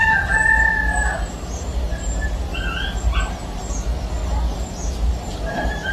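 A rooster crowing faintly, one long call at the start, followed by shorter calls about halfway and near the end, over a steady low hum.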